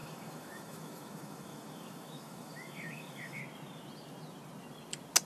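Steady faint outdoor background hum, with a few faint short bird chirps about three seconds in. Just after five seconds in come three sharp clicks in quick succession, the loudest sounds.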